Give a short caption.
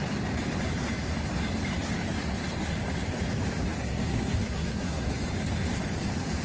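Long freight train of open wagons and hopper cars rolling steadily past on the rails.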